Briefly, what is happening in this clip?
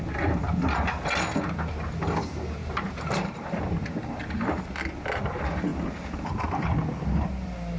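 Heavy earth-moving machine at work: a steady low diesel engine rumble under a run of irregular clanks, knocks and scrapes of metal on rock and soil.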